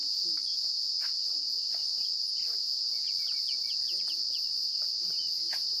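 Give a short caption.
Steady high-pitched insect chorus, a continuous trill, with occasional short chirps over it.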